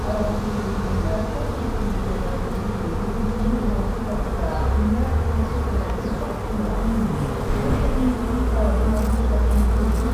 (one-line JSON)
{"date": "2011-07-12 16:53:00", "description": "Florac, Bees & Radio on a balcony.\nAfter the 15 km walk.", "latitude": "44.33", "longitude": "3.59", "altitude": "550", "timezone": "Europe/Paris"}